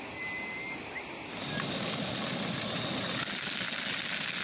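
Food frying in a pan on a single-burner propane camp stove: a steady sizzling hiss with crackling that sets in about one and a half seconds in and gets much louder for a couple of seconds past the middle.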